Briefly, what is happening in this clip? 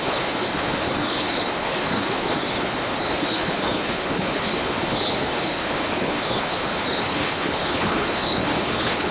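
Steady high-pitched drone of tropical insects.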